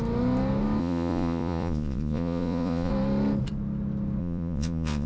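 BMW E92 M3's V8 engine pulling hard under acceleration, heard from inside the cabin: the note climbs for about two seconds, breaks for a quick upshift, climbs again, then drops to a steady cruise as the throttle is lifted near four seconds in. Two short clicks follow near the end.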